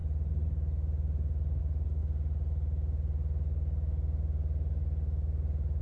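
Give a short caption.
Engine running aboard a river ferry, a loud, steady low drone that does not change.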